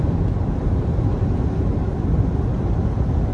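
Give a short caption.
A car driving along a highway: a steady low road and engine rumble.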